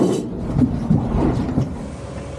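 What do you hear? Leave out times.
Knocks and handling noise on a boat deck.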